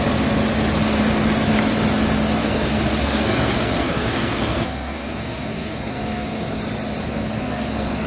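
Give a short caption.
Wire-feed welding arc laying a weld with dual-shield (gas-shielded flux-cored) wire: a steady hiss and crackle that stops and restarts a few times between passes.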